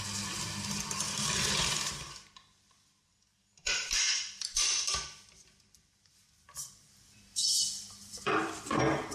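Electric mixer running with a steady hum while it works shortbread pastry dough, cutting off about two seconds in. After a pause come a series of sharp knocks and clanks of a metal mixing bowl and utensils.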